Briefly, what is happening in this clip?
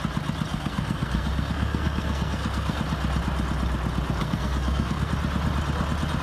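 Modified farm tractor's diesel engine chugging steadily under load as it tows a stuck dump truck out of soft earth.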